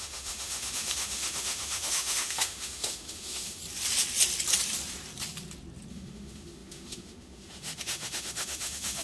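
A blade cutting and scraping a freshly cut green tree limb in repeated strokes. The strokes ease off for a couple of seconds past the middle.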